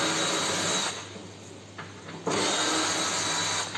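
Cordless drill-driver turning screws in a washing machine's sheet-metal cabinet: two short runs of the motor, each about a second, one at the start and one a little past halfway.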